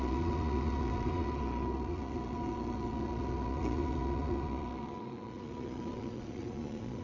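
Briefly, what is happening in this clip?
Belt-driven chemical and fertiliser grinder running steadily while grinding, with a constant motor hum over a deep rumble.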